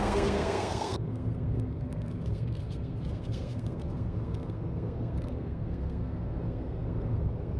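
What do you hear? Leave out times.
A diesel railcar passes, its engine and wheels on the rails growing louder in two swells, with faint high wheel squeal.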